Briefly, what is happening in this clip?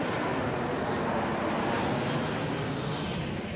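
Jet airliner passing low overhead.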